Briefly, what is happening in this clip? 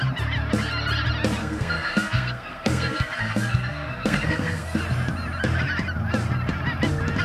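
A large flock of snow geese calling overhead: a dense, continuous chorus of high honks and yelps with no breaks.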